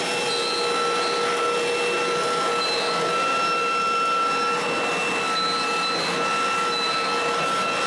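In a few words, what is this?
leaf blower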